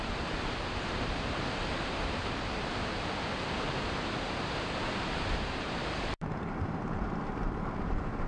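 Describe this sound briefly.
Steady roar of Snoqualmie Falls, a large waterfall.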